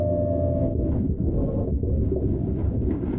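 Toyo GTO-VVVF inverter of a Keihan 9000 series electric train whining on one steady, slowly falling note, which cuts out about half a second in. Then wheel and track rumble with rail-joint clatter and knocks takes over, gradually getting quieter.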